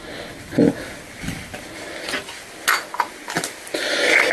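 A sharp click and a few faint taps from hands packing ground cannabis from a metal grinder into a glass bong bowl, with a soft sound building up near the end.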